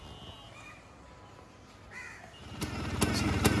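1979 Vespa 150 Super's two-stroke single-cylinder engine starting about two and a half seconds in and then running steadily. A few bird calls are heard before it.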